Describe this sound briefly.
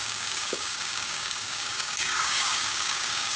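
Chicken karahi curry sizzling in a karahi, a steady hiss.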